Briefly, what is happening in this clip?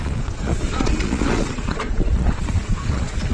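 Wind buffeting the camera microphone on a fast mountain-bike descent, over the low rumble of the tyres on the dirt trail and a steady run of knocks and rattles from the bike over the bumps.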